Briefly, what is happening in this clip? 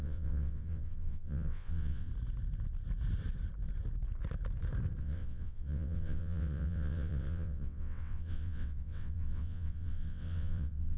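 Wind buffeting an action camera's microphone during a fast descent of a ski run, a steady loud low rumble, with a fluctuating hiss and crackle of edges sliding over packed snow.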